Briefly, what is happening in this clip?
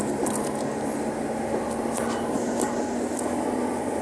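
Car engine and tyre noise on asphalt, heard from inside the cabin while driving steadily, the engine's pitch drifting slowly. A few short clicks or knocks cut through.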